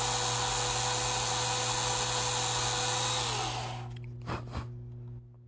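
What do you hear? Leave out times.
Cordless drill running, its bit boring into the side of a carved wooden puppet head. The motor's pitch wavers up and down as the speed changes.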